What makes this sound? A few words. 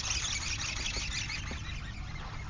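fish fight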